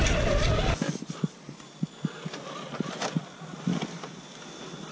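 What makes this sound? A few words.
RC car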